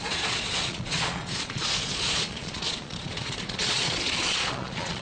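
Gift-wrapping paper being ripped and crumpled off a present, in several rough tearing bursts, the longest about four seconds in.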